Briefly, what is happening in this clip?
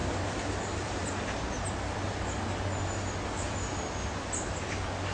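Thin, very high-pitched chirps of a small bird.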